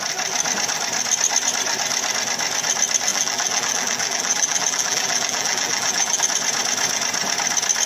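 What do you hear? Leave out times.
HighTex FIBC500 heavy-duty net sewing machine running at speed, rapidly stitching through rope netting.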